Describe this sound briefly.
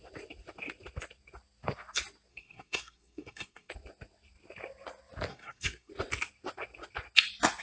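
Close-up eating sounds of rice and chicken eaten by hand.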